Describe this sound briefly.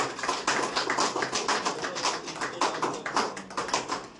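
A small group of people clapping.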